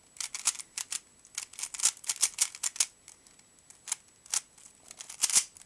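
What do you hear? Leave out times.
A plastic 3x3 speedcube being turned fast during a timed speedsolve.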